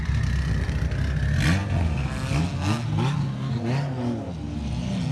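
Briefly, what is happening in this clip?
Turbocharged 2.4-litre four-cylinder of a Dodge SRT-4 Neon race car.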